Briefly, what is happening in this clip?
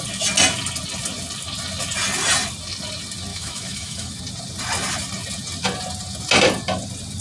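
Kitchen clatter while cooking: pots, pans and utensils knock and clink at scattered moments.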